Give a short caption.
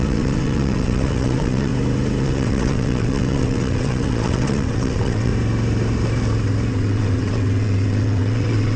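Yamaha Ténéré 700's parallel-twin engine running as the motorcycle rides a dirt trail.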